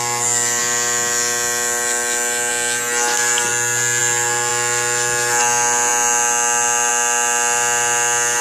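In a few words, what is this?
hair clippers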